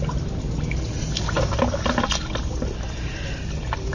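Bare feet wading in shallow, muddy floodwater among grass: small splashes and sloshes, several in quick succession about one to two and a half seconds in.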